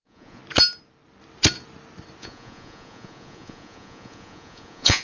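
Zippo lighter making three sharp metallic clicks: the first, about half a second in, rings with a bright clink, the second follows just under a second later, and the loudest clack comes near the end.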